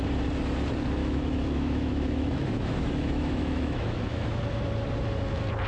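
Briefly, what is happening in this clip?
Motorcycle engine running steadily at road speed under a dense rush of wind noise.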